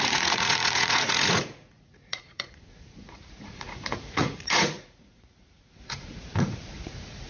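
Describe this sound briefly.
Milwaukee M12 cordless driver running, driving screws.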